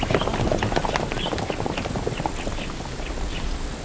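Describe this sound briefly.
Horses' hooves clip-clopping at a walk, a rapid patter of hoof strikes that grows steadily fainter as the horses move away.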